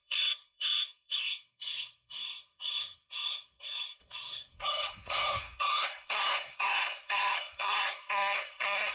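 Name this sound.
fire alarm horn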